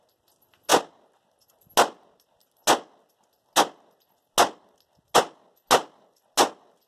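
Pistol fired eight times in a steady string, each shot a sharp crack with a short decay. The shots come about a second apart at first and a little quicker toward the end.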